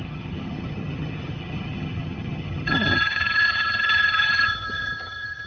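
A low steady rumble cuts off about three seconds in, and a desk telephone's bell rings once: a steady jangling ring for about two seconds that then fades away.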